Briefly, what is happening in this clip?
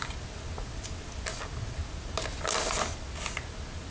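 Close-up hand sounds of gift wrapping: wrapping paper rustling and crinkling.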